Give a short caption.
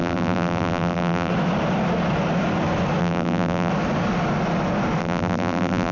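Tractor engine running steadily under load while ploughing.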